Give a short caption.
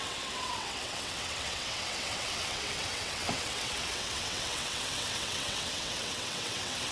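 Outdoor ambience: a steady rushing hiss.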